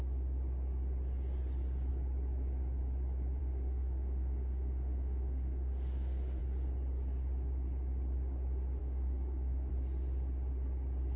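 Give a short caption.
A steady low rumbling hum.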